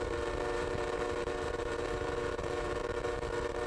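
Canadian Pacific GE ES44AC locomotive's multi-chime air horn sounding one long, steady blast, several notes at once as a chord, over a constant low rumble.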